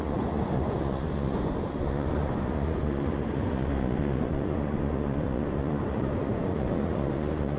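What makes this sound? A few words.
ocean waves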